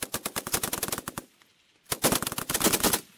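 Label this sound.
machine gun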